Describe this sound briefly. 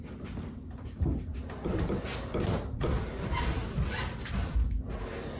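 Pool balls on a pool table.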